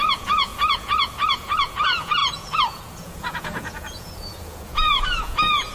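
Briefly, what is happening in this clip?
Gulls calling.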